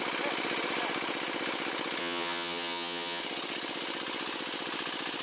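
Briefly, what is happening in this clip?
A small engine running steadily without a break.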